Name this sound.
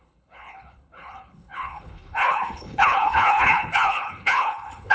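dog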